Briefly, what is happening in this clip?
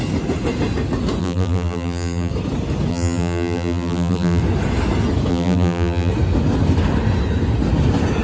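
Double-stack intermodal freight train passing close by: a loud, steady rumble of steel wheels on rail, with scattered sharp clicks as the wheels cross rail joints.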